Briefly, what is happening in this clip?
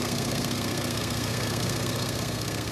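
Steady drone of airplane engines as heard inside the cockpit in flight.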